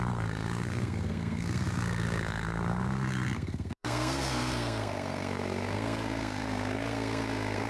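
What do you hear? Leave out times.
Quad bike and dirt-bike engines revving hard in sand, the pitch rising and falling with the throttle.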